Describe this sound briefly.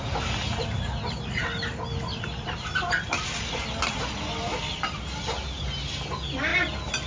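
Chickens clucking with many short calls, and the scattered sharp clicks of spoons and chopsticks on plates.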